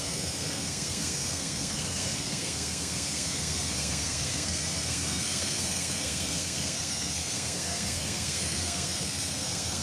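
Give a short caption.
Heavy rain falling with a steady hiss, over the low rumble of traffic on wet city roads.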